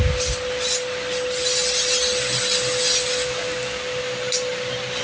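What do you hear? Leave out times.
Geister ESU-X 400-HT electrosurgical unit sounding its steady activation tone.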